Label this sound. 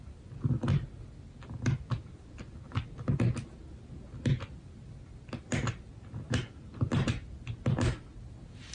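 combination lock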